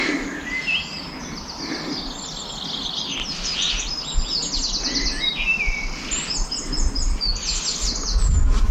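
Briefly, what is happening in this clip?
Several songbirds singing, with many short high chirps and rapid trills overlapping throughout.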